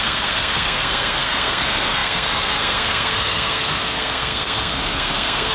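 Concrete mixer truck running with its drum turning as wet concrete pours down the chute into the form, heard as a steady rushing noise.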